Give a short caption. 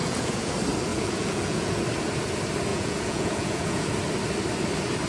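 Mountain stream water rushing steadily over rocks, a constant even noise of flowing water close by.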